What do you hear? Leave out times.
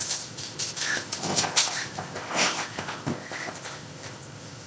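A small dog and a cat play-fighting on a fabric couch: quick scuffing and pattering of paws and claws on the upholstery, with a few short, faint whimpers.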